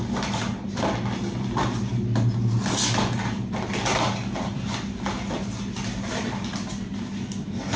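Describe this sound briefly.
Cardboard boxes of LED bulbs being handled and cut open with a knife: irregular scraping and rustling with sharp clicks and taps.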